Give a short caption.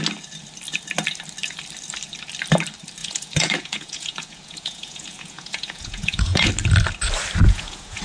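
Popcorn kernels starting to pop in a lidded pot of hot oil over a small charcoal stove: scattered single pops.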